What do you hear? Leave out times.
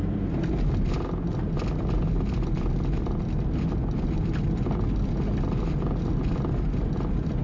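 A car driving at a steady cruise, heard from inside the cabin: a continuous low rumble of engine and tyre road noise.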